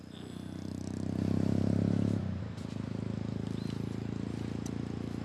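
An engine running with a low, fluttering drone that swells to its loudest about one and a half seconds in, dips briefly, then settles to a steady hum.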